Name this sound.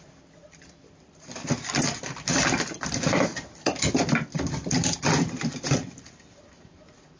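firewood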